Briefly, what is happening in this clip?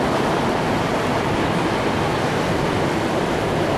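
Ocean surf: a continuous rush of waves breaking and washing over a rocky reef.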